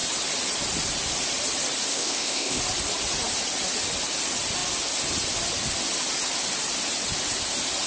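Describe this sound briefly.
Steady rushing hiss of a waterfall, unbroken and even, with a few short low thumps here and there.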